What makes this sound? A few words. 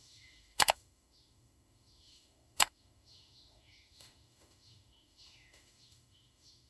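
pops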